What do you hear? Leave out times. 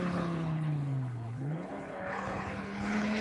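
Audi quattro rally car going past at speed.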